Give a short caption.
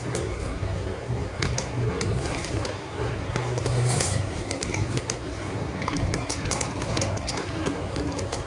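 Budgerigars nibbling and snipping sprouted grass with their beaks: faint, scattered little clicks and rustles.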